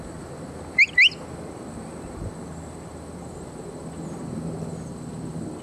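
Two short rising whistle notes a quarter second apart, loud and close: a stock-dog handler's whistle signal to a Border Collie working cattle. A steady low hum runs underneath.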